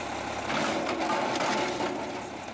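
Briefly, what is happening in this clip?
Automated side-loader garbage truck's diesel engine running while its hydraulic arm grabs a wheeled trash cart, lifts and shakes it empty into the hopper, and sets it back down. Repeated clanks and bangs of the plastic cart and the steel arm sound over the engine.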